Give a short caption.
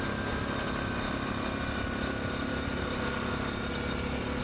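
ATV engine running while riding along a gravel road.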